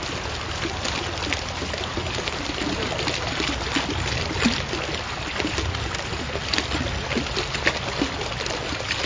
Bolton Hill, Baltimore, MD, USA - Monday Afternoon's Fountain
the sound of the fountain in front of the Brown Center of MICA.
Monday afternoon, sunny.
Using TASCAM D-40.